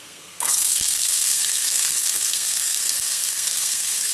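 Diced onion dropped into hot oil in a frying pan, the oil bursting into a loud steady sizzle about half a second in, with a few light knocks.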